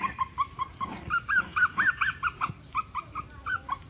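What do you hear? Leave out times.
Puppies whimpering and yipping.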